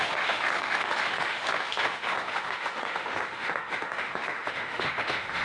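Small audience applauding, many hands clapping steadily.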